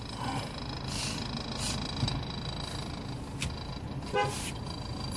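A car horn gives one short toot about four seconds in, over a low steady hum.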